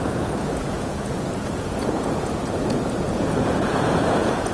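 Calm sea water lapping and washing steadily, with light wind on the microphone.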